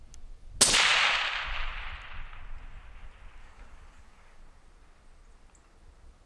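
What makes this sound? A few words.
rifle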